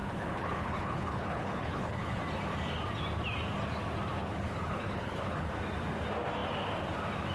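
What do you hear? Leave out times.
Steady low background hum, with a few brief, high bird chirps now and then.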